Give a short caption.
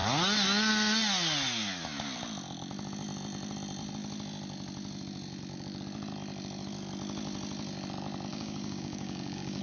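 Husqvarna 555 two-stroke chainsaw bucking logs.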